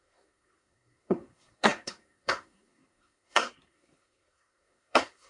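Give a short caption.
Hockey stick knocking a small plastic ball out of the air, with the ball bouncing.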